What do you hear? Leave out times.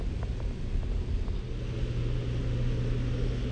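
Steady low room hum.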